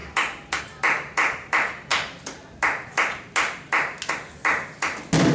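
One person's slow, steady hand clapping, about three claps a second. A deeper, louder thump comes in near the end.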